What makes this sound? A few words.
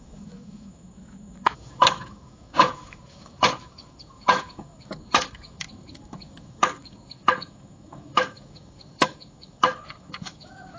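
chopping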